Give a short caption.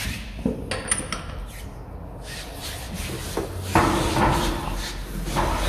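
Torque wrench being fitted onto a car's wheel bolts and pulled to tighten them.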